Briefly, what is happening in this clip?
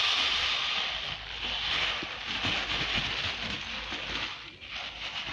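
Granulated sugar poured from a bag into a metal pot of batter.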